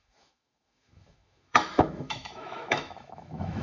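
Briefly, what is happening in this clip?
Kitchen knife chopping green onions on a wooden cutting board.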